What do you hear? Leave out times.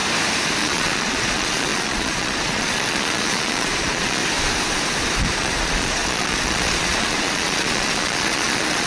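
Steady rush of whitewater pouring over a low waterfall and through rapids, with a few brief low thumps.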